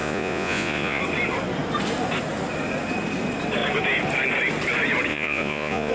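A dense crowd of pilgrims pressing up temple steps: a steady din of many voices, with loud shouting between about three and a half and five seconds in.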